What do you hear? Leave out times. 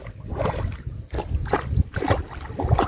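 Portuguese water dog paddling through pool water.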